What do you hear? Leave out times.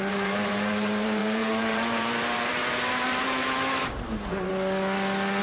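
Turbocharged 13B twin-rotor engine of a Mazda RX7 FC3S heard from inside the cabin under hard acceleration on track.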